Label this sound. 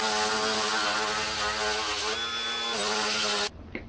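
angle grinder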